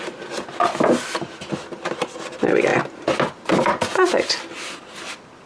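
Paper and cardstock being handled on a craft table: short rustles and taps, with a few soft murmurs.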